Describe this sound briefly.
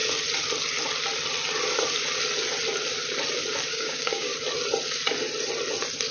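Sliced onions and ginger sizzling in hot oil in an aluminium pressure cooker, stirred with a wooden spatula.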